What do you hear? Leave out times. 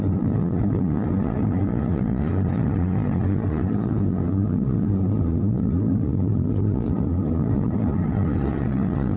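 Steady road and engine noise of a car cruising on a highway, heard from inside the cabin: an even rumble with a constant low hum.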